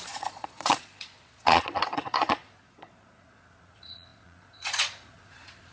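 Sharp clicks and clatter, loudest in a cluster about one and a half seconds in, then a brief high beep about three and a half seconds in and another short burst of clicks.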